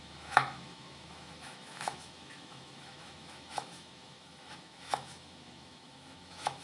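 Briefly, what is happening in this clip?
Knife knocking against a wooden cutting board while slicing a chayote.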